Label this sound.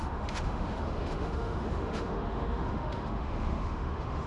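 traffic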